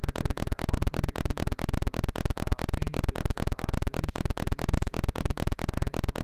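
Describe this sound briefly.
Loud, steady train of rapid, evenly spaced clicks making a harsh buzz with no words heard through it: the audio track is glitching or corrupted.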